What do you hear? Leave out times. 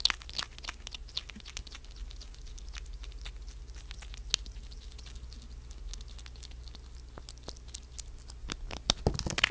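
A galago (bushbaby) chewing and crunching food with its mouth right at a microphone: a continuous run of small crisp crackles and bites, busiest in a few spells.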